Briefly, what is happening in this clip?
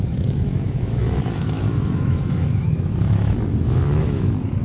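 Several dirt-bike engines revving as the bikes race over the track, their pitch rising and falling as they pass.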